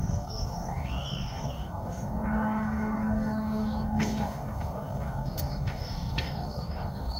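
Small birds chirping over a steady low rumble, with a steady hum for about two seconds near the middle.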